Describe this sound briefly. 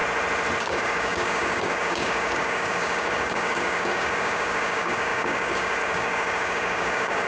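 A steady hum runs under scattered sharp clicks and knocks.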